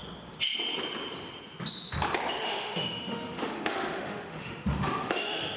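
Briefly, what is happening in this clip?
Squash rally.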